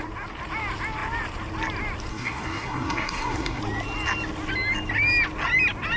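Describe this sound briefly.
A flock of birds calling.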